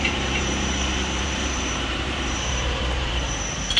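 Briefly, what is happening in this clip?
Gas cutting torch hissing as steel is heated.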